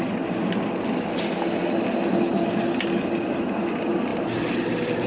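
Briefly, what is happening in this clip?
Electric trolling motor running at steady speed with an even hum.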